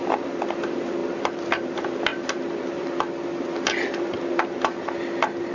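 Irregular light metallic clicks and clinks as parts inside an opened Honda CBR1000F crankcase are handled, among them the chains and loose tensioner pieces. A steady background hum runs underneath.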